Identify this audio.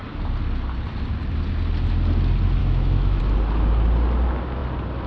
Sound effects > Vehicles
vw passat 2010
Sound of a combustion engine car passing, captured in a parking lot in Hervanta in December. Captured with the built-in microphone of the OnePlus Nord 4.
field-recording, Tampere, Car